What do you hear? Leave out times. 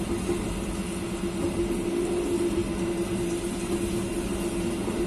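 Steady running noise inside a moving passenger train car: continuous rail rumble with a Panasonic ceiling exhaust fan running, holding one steady hum throughout.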